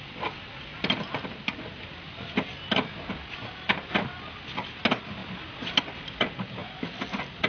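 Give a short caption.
An adjustable steel wrench clinks and knocks against the brass flare nuts and service valves as the refrigerant pipe joints are tightened, giving many short, sharp metallic clicks over a steady low background hum.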